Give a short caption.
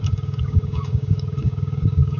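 Steady motor hum under a gusty low rumble of wind on the microphone.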